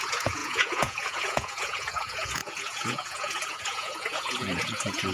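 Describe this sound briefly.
Shallow stream water running steadily over rocks.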